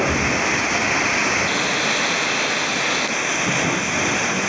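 Waterfall pouring into a plunge pool: a steady rush of falling and splashing water.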